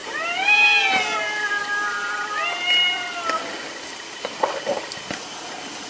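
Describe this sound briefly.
Domestic cats yowling at each other in a face-off: about five long, drawn-out wails that rise and fall in pitch, the threat calls of cats squaring up to fight.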